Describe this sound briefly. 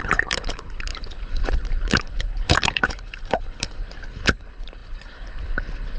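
Ocean water sloshing and splashing close to the microphone at the waterline, gurgling while it dips under.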